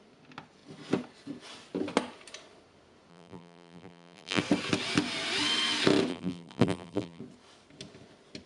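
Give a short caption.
Knocks and clicks of the plastic battery housing being handled and fitted.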